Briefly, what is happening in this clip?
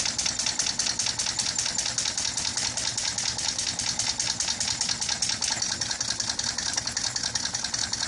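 Homemade soda-can gamma Stirling engine running on a tea candle, its flywheel turning with a fast, steady ticking.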